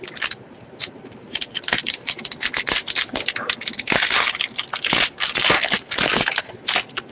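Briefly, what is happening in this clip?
Wrapper of a hockey card pack being crinkled and torn open by hand.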